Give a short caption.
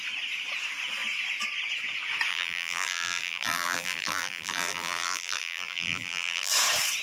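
A brood of young chicks peeping in a dense, high-pitched chorus, with a few longer single peeps standing out. Scattered knocks and rustles break in several times and are the loudest sounds.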